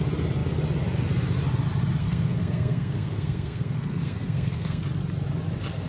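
An engine running steadily: a low, even drone that holds one pitch, with no revving.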